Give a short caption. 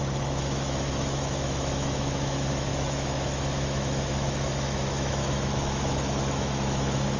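Cessna 150's four-cylinder Continental O-200 engine and propeller running steadily in flight, heard as a loud, even drone inside the small cabin.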